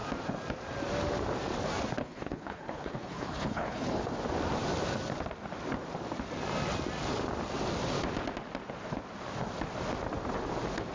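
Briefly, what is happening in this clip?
Large aerial fireworks display.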